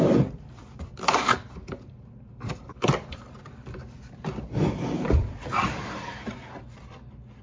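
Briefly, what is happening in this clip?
Cardboard retail box being turned over and opened by hand: irregular scraping, rubbing and rustling of cardboard, with a few louder knocks and slides.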